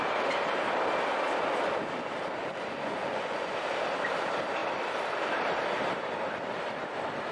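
Container freight train's wagons rolling past, a steady noise of wheels on rail.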